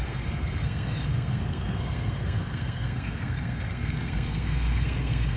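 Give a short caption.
Battery-powered plastic toy train running around a plastic oval track, its small motor and wheels clicking along, over a steady low rumble.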